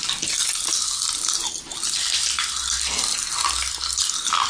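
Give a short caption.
Close-miked mouth sounds of candy eating: wet squelching of gel candy squeezed from a tube into the mouth, and popping candy crackling on the tongue in quick, irregular snaps.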